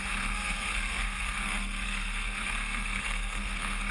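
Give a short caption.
Electric motor and propeller of a 9 kg RC Cessna 185 floatplane droning in flight, heard from a wing-mounted camera with a strong rush of slipstream wind.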